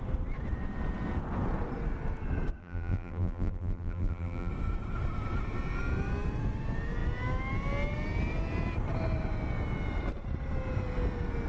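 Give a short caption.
2016 Victory Empulse TT electric motorcycle's motor whining, its pitch rising and falling several times as the bike speeds up and slows down, over steady wind and road noise.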